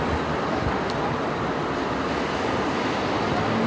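Steady city street traffic noise, an even rushing sound with no distinct events.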